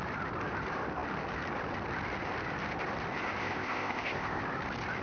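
Loud, steady rushing wind and road noise from a vehicle driving through a severe thunderstorm, with no distinct hail strikes.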